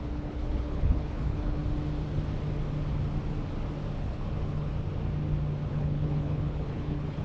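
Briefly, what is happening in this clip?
Street traffic and wind on the microphone of a bicycle-mounted camera while riding.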